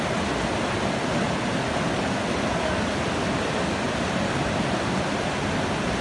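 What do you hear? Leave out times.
Fast mountain river rushing over rocks in rapids: a steady, unbroken rush of white water.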